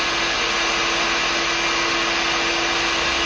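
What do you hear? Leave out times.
Heat gun blowing steadily with an even rush of air and a constant hum, heating an aluminium-backed PCB until the fresh leaded solder on the LED pads melts.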